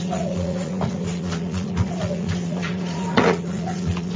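Steady low hum in a kitchen, with scattered soft taps and a sharper click about three and a half seconds in as pizza toppings are handled. Faint whines that fall in pitch sound twice over the hum.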